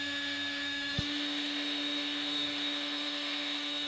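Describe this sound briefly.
Powerbor PB100E FRV magnetic drill running under load, its cutter boring dry into a steel plate without coolant.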